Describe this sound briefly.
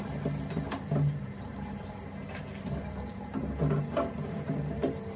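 Plastic dish-drainer rack being hand-washed with soapy foam: irregular knocks and clatters of hard plastic panels and trays being handled, with scrubbing and rubbing between them. A steady low hum runs underneath.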